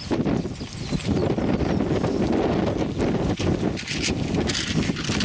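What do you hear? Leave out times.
Wind buffeting the microphone in the open, with the footfalls of runners on a tarmac lane and faint voices.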